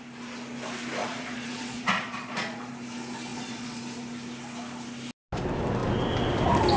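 A steady low hum over hiss, with a couple of light clicks from handling. After a brief break, the noisy hubbub of a busy airport baggage hall, with distant voices.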